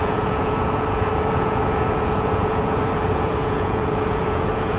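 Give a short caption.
Jet airliner engines on landing approach: a steady roar with high, level whining tones.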